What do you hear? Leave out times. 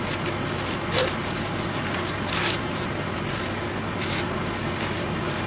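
Gloved hand rubbing oil into oak wood: soft, repeated wiping strokes with small clicks over a steady low hum.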